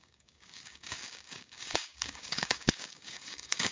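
Plastic bubble wrap and shredded cellophane box filler crinkling as a wrapped item is pulled out of a box by hand. Quiet for the first moment, then steady crinkling with sharp crackles from about a second in, loudest near the end.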